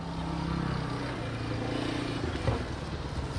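Small motorcycle engine approaching, growing louder and dropping slightly in pitch as it slows, then running steadily at low speed. There is a brief click near the end.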